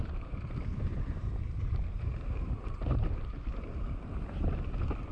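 Mountain bike riding fast down a dirt trail: wind buffeting the microphone over the rumble of tyres on loose dirt, with frequent small clicks and knocks from the bike over bumps.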